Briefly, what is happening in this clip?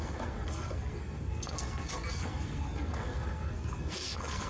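Footsteps on gravel, irregular steps and scuffs, over a steady low rumble.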